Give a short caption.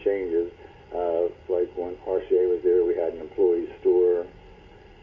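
Speech only: a person talking in short phrases with brief pauses.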